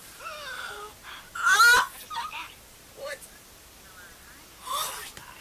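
Short wordless vocal outbursts from people reacting, the loudest about one and a half seconds in and another around four and a half seconds in.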